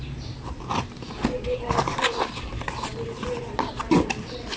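Toy packaging being handled and opened: irregular clicks, taps and short scrapes of a transparent plastic box and its plastic insert as the figure is taken out.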